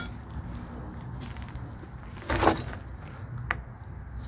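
Hands rummaging through burnt ash and scrap metal debris: a short metallic clink at the start, a loud crunching scrape about two and a half seconds in, and a sharp click a second later.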